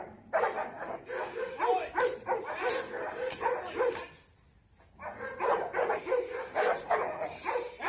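Dog barking over and over in a quick run, two or three barks a second, with a pause of about a second partway through: a dog being worked up by a helper during guard-dog training.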